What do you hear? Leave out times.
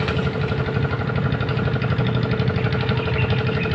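Steady engine hum at constant pitch, like a small motor running at idle, unchanging throughout.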